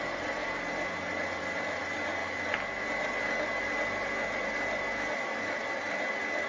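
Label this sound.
stand mixer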